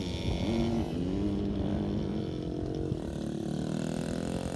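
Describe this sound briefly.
Small single-cylinder four-stroke dirt bike engine running and revving, its pitch rising and falling as the throttle opens and closes.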